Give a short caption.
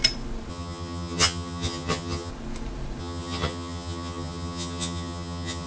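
Scattered small metallic clicks and taps of a Weiser deadbolt lock body and its parts being handled and put back together with screws, over a steady low hum.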